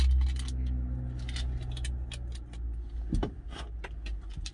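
Crinkling and sharp clicks of a small plastic sachet and a plastic porridge cup being handled, over a low steady hum that fades out about two and a half seconds in.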